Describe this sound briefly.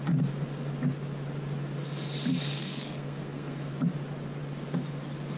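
Irregular muffled knocks and thumps in a small folding boat.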